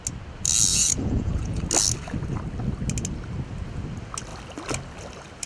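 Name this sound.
fishing reel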